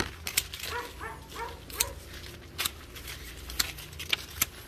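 A dog barking in a run of short yips, with several sharp clicks from hand pruning shears snipping branches.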